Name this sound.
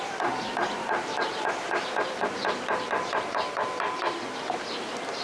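knife chopping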